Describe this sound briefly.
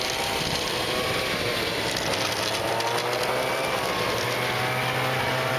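Snowmobile engine running as it is ridden around, its note rising and falling as it speeds up and slows.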